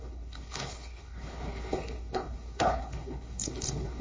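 Light metallic clicks and taps of a small spanner and gloved hands on a Shimano SPD pedal axle's cone and lock nut as the bearing adjustment is locked down. One sharper click comes a little after halfway, followed by a few lighter ones.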